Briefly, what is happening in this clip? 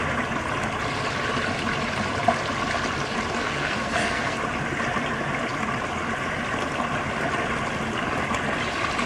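Small swamp creek trickling and burbling steadily over roots and woody debris.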